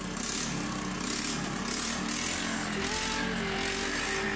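Honda Dio scooter's single-cylinder engine running steadily through a modified aftermarket exhaust.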